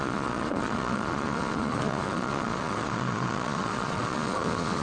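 High-pressure drain jetter running with a steady drone while its hose works in a blocked rainwater drain. One sharp knock sounds about half a second in.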